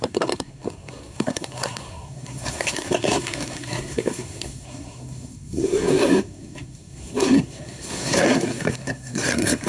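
Zipper on a fabric backpack pocket being pulled in several short runs, with the bag handled between pulls.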